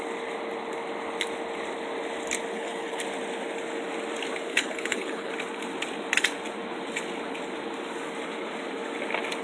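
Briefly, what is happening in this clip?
Scattered sharp clicks and cracks as crabs and their shells are handled in a plastic cooler, over a steady hiss with a constant hum.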